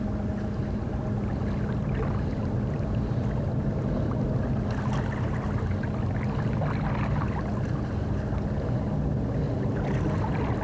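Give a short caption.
A steady low engine hum, with a few soft splashes of water now and then.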